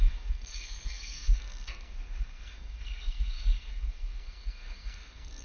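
Fishing reel's drag buzzing as a hooked fish pulls line off, in two spells: about half a second in, and again near the end. Low rumbling thumps run underneath throughout.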